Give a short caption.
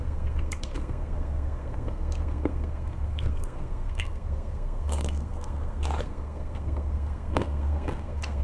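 Close-miked eating: biting into crunchy raw vegetables and raw seafood salad, chewing with repeated crunches and mouth clicks.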